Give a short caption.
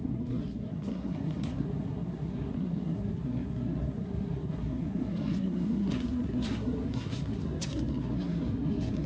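Audi R8 Spyder's 5.2-litre V10 with a Capristo exhaust idling steadily, a low even running note.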